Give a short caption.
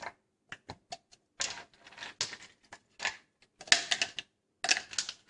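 Clear plastic blender cups handled and set down on a granite countertop.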